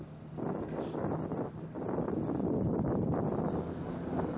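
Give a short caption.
Wind buffeting the microphone of a phone filming from a moving bicycle, coming in irregular gusts that swell and fade.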